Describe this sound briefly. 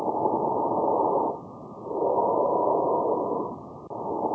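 Bronchovesicular breath sounds heard through a stethoscope.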